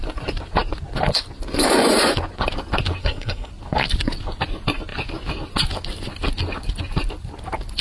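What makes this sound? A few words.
noodle slurping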